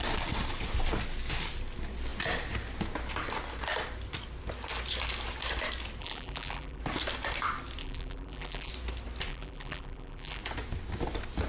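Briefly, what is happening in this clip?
Hands crinkling and tearing open shiny plastic wrappers of Panini Chronicles baseball card packs and box, in irregular bursts of crackling with sharper tearing rips.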